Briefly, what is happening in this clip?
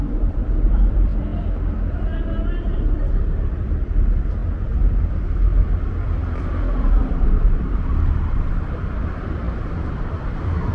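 Street traffic beside a roadway: a steady low rumble.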